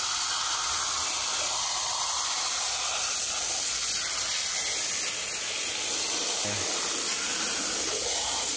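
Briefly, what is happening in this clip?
A fine jet of water from a spray nozzle hissing steadily as it hits and rinses muddy plastic toys, with small changes in the spatter as the spray moves over them.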